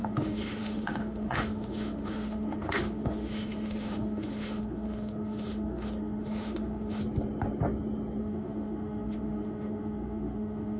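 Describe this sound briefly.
Silicone spatula stirring and turning moist flaked tuna in a frying pan: soft squishing with scattered scrapes and knocks.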